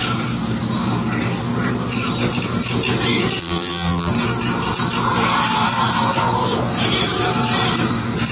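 Small scissors snipping through fabric, faint repeated snips as the shape is trimmed, over a steady low hum.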